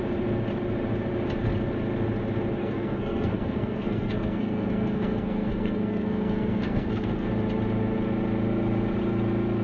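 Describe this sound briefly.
Goggomobil's air-cooled two-stroke twin engine running steadily at cruising speed, heard from inside the small car's cabin.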